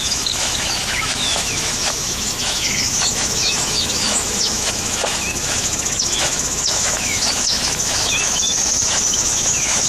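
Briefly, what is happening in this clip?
Field ambience of a steady, high, trilling insect chorus, with many short falling bird chirps over it and a few sharp clicks.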